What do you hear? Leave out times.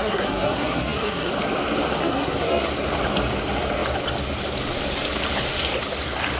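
Steady rush of river water spilling between the blocks of a concrete weir, with some wind on the microphone.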